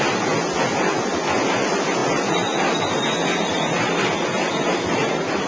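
Steady rush of wind over the microphone of a handheld camera while cycling, a constant noise with no breaks.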